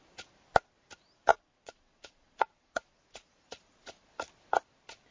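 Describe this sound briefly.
Wooden pestle pounding red chilies in a wooden mortar.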